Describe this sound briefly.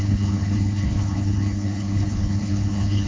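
A motor or engine running steadily: a loud, unchanging low drone at a constant pitch.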